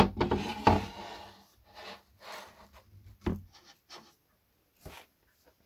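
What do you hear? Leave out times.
Model display-stand base being set down on a wooden table.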